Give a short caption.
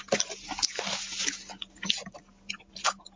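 Close-up slurping and wet chewing of spicy noodles: quick moist smacking clicks throughout, with a few longer slurps of noodle strands.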